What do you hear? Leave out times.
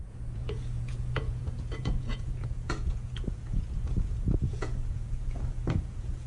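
Silicone spatula stirring thick applesauce in a glass mixing bowl, with irregular clicks and taps as it knocks against the glass.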